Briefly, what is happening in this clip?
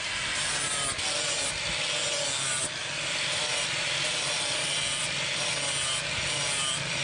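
Angle grinder with an abrasive sanding disc working the flat of a steel knife blade.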